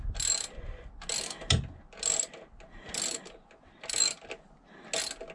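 Hand socket ratchet clicking in six short runs about a second apart as the handle is swung back between strokes, tightening the hold-down bolt of an ignition coil.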